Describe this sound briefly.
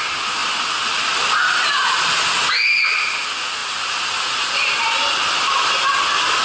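Water rushing down a tube water slide, heard from the rider's tube: a steady loud hiss of flowing water and spray.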